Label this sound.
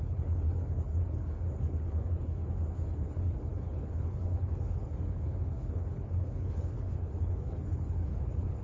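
ship engine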